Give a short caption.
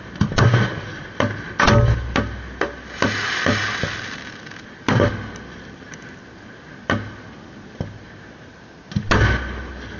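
Aerial fireworks exploding in an irregular string of sharp bangs, several with a deep booming tail, and a hissing crackle trailing some bursts.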